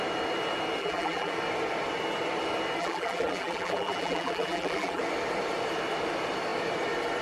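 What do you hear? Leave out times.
Massey Ferguson tractor engine running steadily at road speed, heard from inside the cab, with a steady high whine over the engine note.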